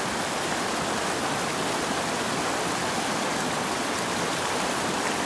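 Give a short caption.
Rushing water of a Himalayan mountain stream: a steady, unbroken rush.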